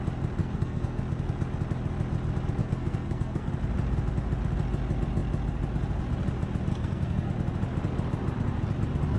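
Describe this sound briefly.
A KTM 250 SX two-stroke single-cylinder engine in a Vespa PX 200 scooter, idling steadily.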